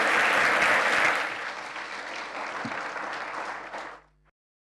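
Audience applauding, loudest in the first second and a half, then thinning out, and cut off suddenly about four seconds in.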